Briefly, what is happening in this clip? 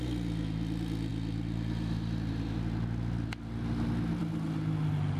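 Porsche GT2 RS Clubsport 25's twin-turbo flat-six running at low revs as the car pulls away slowly, its note rising and falling slightly with small changes in throttle.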